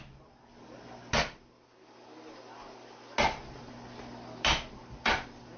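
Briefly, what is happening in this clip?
Meat cleaver chopping into a pig's head on a cutting board: about nine sharp whacks at uneven intervals, some in quick pairs.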